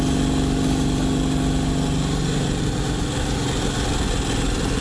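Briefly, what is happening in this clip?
Brough Superior SS100's V-twin engine running as the motorcycle is ridden.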